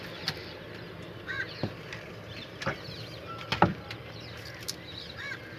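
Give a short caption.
Birds calling repeatedly in short chirps and caws, with occasional sharp knocks.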